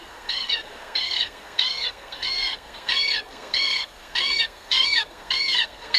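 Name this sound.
southern lapwing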